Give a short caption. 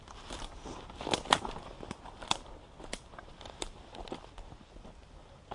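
Footsteps crunching through dry leaves, needles and twigs on a forest floor, an uneven run of rustles and cracks.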